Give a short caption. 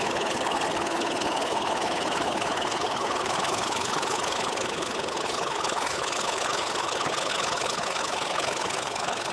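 English Electric Class 37 diesel locomotive working past with its train, the engine running under load with a high whine that rises slowly in pitch.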